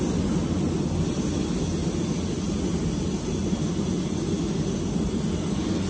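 Paint spray booth's ventilation fans running with a steady, even rush of moving air.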